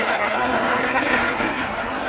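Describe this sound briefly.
Eurocopter EC135 air ambulance helicopter flying overhead as it comes in to land: a steady rotor and turbine drone whose pitch slides up and down as it passes.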